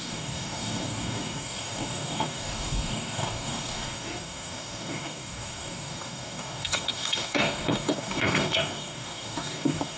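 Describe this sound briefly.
Scattered bursts of metallic clinks and rattles as steel gas pipe and fittings are handled and fitted together.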